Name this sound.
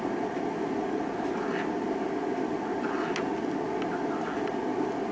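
room noise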